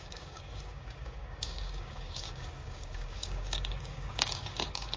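Thin metal necklace chains clinking and rustling as they are picked apart by hand to undo a tangle. The light clicks grow thicker near the end, over a steady low hum.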